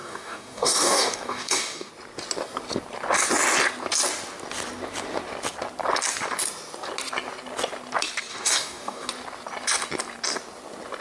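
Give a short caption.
A person eating chicken noodles (mie ayam).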